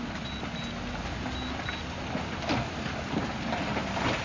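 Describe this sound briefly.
Diesel engines of heavy dump trucks and a wheel loader running steadily, while rock and dirt loads slide out of raised tipper beds with repeated knocks and clattering.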